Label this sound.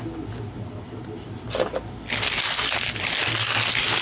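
card pack wrapper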